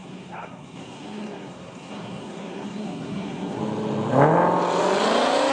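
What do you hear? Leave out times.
Dodge Challenger SRT Hellcat's supercharged 6.2-litre Hemi V8 holding a steady, quieter note at the drag-strip start line.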